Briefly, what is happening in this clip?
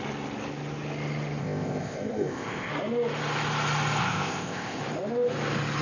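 Two tractor diesel engines, a New Holland 3630 and a smaller blue tractor, running hard and steady under full load as they pull against each other on a chain.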